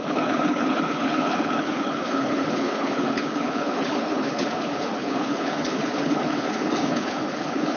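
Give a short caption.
Dry-type chickpea peeling machine running: a steady motor and blower hum with constant rattling and many small ticks.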